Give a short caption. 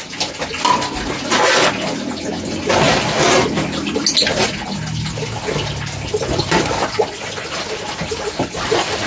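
Lovebirds moving about a wire cage floor: irregular clicks, taps and short scuffling bursts, with a few brief high chirps.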